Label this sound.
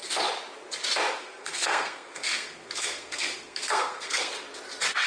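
knife chopping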